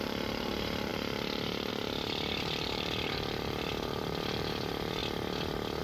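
Pneumatic needle gun hammering rust off steel boat plating, a loud steady rattle that chips down through surface rust toward good metal.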